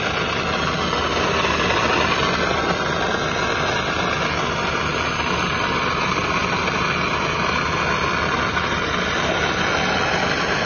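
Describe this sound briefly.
Brazing torch flame hissing steadily while heating copper pipe joints on a rotary air-conditioner compressor.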